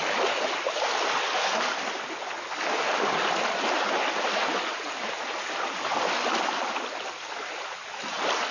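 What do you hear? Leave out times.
Small waves breaking gently at the water's edge and washing up a sandy beach.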